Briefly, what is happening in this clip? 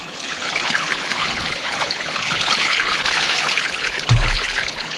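Water poured from a large plastic tub, splashing onto bare soil and running across the ground toward a catch-basin grate.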